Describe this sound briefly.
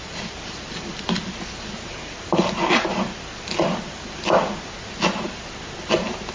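Kitchen knife chopping fresh herbs on a wooden cutting board.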